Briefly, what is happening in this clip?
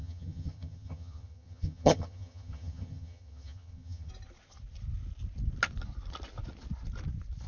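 Large rocks being lifted and set against a cinder-block wall by hand.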